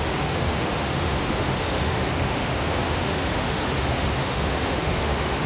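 Waterfall, a steady, even rush of falling water with a deep low rumble under it.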